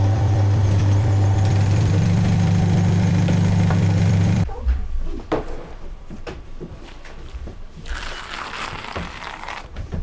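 Steady electric hum of a leather-working machine's motor as a leather strip is fed through it, getting a little stronger about two seconds in. It cuts off suddenly about four and a half seconds in, giving way to quieter handling of leather belt strips on a worktable, with one sharp knock about a second later and rustling toward the end.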